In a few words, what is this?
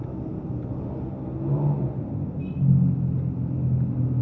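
traffic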